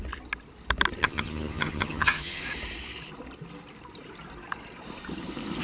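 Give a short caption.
Scuba diver breathing on a regulator underwater: hissing inhalations alternating with bubbling exhalations, about five breaths in all. Through it runs a constant clicking rattle from the loose camera.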